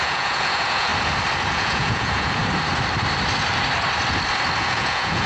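Engine running steadily: an even hiss with a faint high whine held over an uneven low rumble.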